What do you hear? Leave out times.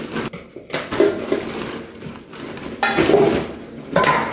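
Bakeware and plastic kitchen gadget parts being handled during unboxing. There is irregular clattering and knocking of a metal muffin tin and loaf pan and the clear plastic pieces of a vegetable shredder, mixed with rustling of packaging.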